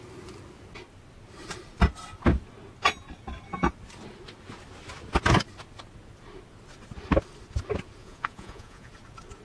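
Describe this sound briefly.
Scouring pad scrubbing a rusty iron pottery-wheel disc in a plastic tub of liquid rust remover, a steady scratchy rubbing.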